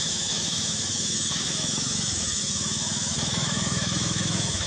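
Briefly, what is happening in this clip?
Steady high-pitched hiss of an insect chorus.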